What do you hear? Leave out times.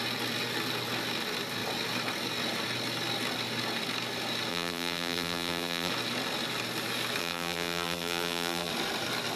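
Wilton 3410 7-inch horizontal metal bandsaw running steadily, its blade cutting through steel angle iron in a wet cut with coolant, over a constant motor hum.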